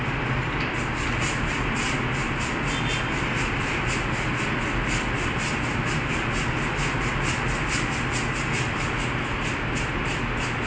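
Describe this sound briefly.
A putty knife scraping across a wall in quick, evenly repeated strokes, with a couple of short pauses, over a steady low hum.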